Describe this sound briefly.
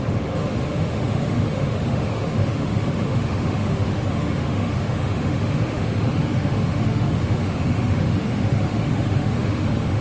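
Water boiling steadily in a wok under a plate of chicken being steamed: an even rumbling hiss, with a few light clicks.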